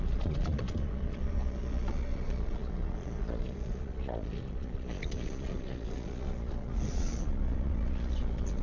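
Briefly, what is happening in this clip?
Boat engine running steadily.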